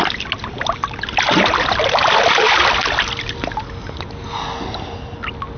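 Shallow lake water splashing as a big mirror carp is let go and swims off: several splashes, the loudest about two seconds in, then quieter drips and trickles from a wet hand.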